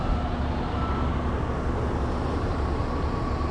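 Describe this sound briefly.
Parked semi trucks idling.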